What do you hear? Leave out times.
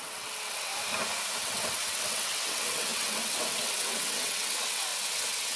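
Steady, fairly loud hiss of steam escaping from an 1877 De Winton vertical-boiler 'coffee-pot' steam locomotive.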